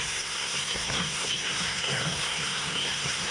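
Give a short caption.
Chili bean paste (doubanjiang) frying in hot oil in a wok with dried chilies and spices, sizzling steadily as it is stir-fried to bring out the red oil.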